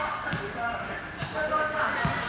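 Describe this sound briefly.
A futsal ball thudding on the hard court as it is kicked and bounces.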